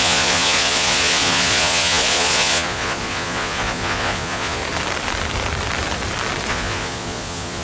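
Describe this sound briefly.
Water of a small creek splashing down a short drop into a pool, a loud steady hiss.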